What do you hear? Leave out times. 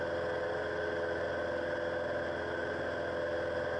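Cessna 172's piston engine and propeller running at a steady, unchanging power during the climb after takeoff, heard inside the cabin.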